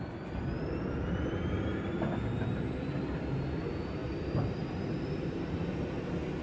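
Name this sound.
jet engine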